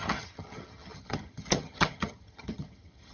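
Plastic storage bin and its cover being handled and fitted over the top: a dozen or so irregular hollow knocks and clacks, the first the loudest.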